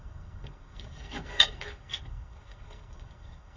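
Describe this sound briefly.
Steel knife and fork scraping and clinking on an enamelware plate while cutting a cooked pork chop.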